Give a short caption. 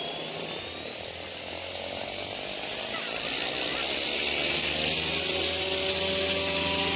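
Electric Goblin 500 RC helicopter with a Compass Atom 500 motor in flight.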